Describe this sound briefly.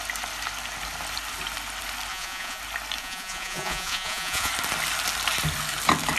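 Sweet potato slices sizzling as they go into hot ghee in a non-stick pan. The sizzle is loudest about when they drop in and eases off.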